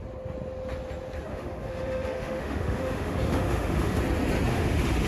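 A train approaching along the track, its rumble growing steadily louder, with a faint steady whine over it.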